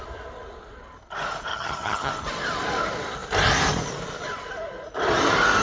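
A 1/5-scale brushless electric RC trophy truck (8S Rovan ELT) being driven hard on tarmac: motor and drivetrain whine with tyre noise, which is extremely loud. The sound comes in abrupt bursts, starting about a second in, with short gliding whines as it speeds up and slows.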